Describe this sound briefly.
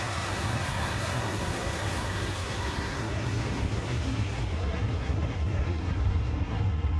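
Boeing 777 jet engines spooling up to take-off power.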